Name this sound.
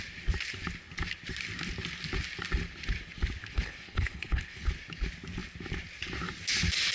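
footsteps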